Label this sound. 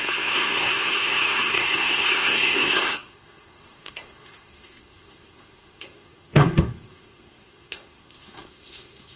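whipped cream can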